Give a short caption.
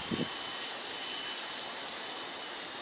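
Small electric 9099 toy RC helicopter in flight: a faint steady motor-and-rotor whine under an even high hiss.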